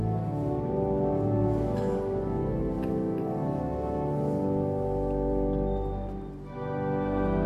Saint Havel Church
Founded in the 13th century it was one of the four Old Town parish churches. It was an important centre of the reformation movement and Jan Hus and Jan of Nepomuk also preached here. In the chapel, there is a tomb of the well-known Bohemian Baroque artist Karel Škréta. Since the middle ages Pragues best-known market has been held in Havelská Street
Prague, Czech Republic, January 2011